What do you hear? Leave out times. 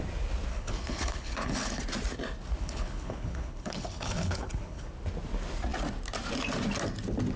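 Split firewood logs being handled and stacked on a woodpile.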